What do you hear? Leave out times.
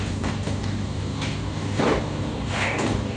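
A steady low mechanical hum with a few short knocks or clicks on top.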